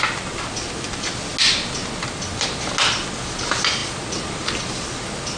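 Folded paper being pressed and creased by hand against a wooden table, giving about eight sharp, irregular clicks and crackles, the loudest a little under one and a half seconds in.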